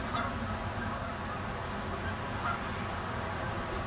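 Canada geese honking: two short honks, about half a second in and near three seconds in, over a steady low rush of background noise.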